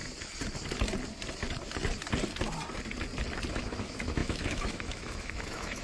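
Mountain bike rattling and clattering over rocky ground on a downhill run, tyres knocking on stones in a dense, irregular string of impacts.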